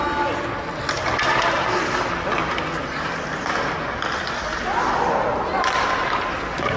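Ice hockey practice on the rink: skates scraping the ice, sharp clacks of sticks hitting the puck about six times, and players shouting to each other, echoing in a large, empty arena.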